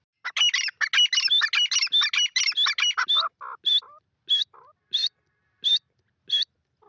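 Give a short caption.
Grey francolin calling.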